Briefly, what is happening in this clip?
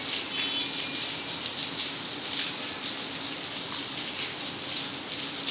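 Heavy rain falling steadily onto a flooded yard, splashing into standing water as a continuous hiss of countless small drop impacts.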